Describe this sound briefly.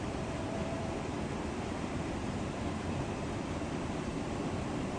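Steady running noise inside the saloon of a Siemens Desiro Class 350 electric multiple unit on the move: an even low rumble with a hiss over it.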